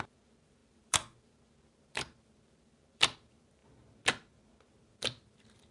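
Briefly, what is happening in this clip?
Thick glossy slime squished, poked and stretched by hand.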